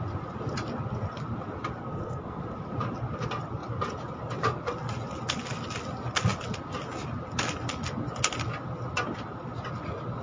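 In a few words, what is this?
wire handling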